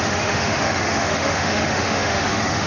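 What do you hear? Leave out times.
Kubota DC35 rice combine harvester's diesel engine and machinery running steadily as it drives through the rice crop, cutting.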